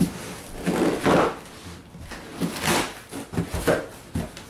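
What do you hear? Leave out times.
Large cardboard shipping box being opened by hand: the flaps are pulled back and the cardboard rubs and scrapes in a few bursts.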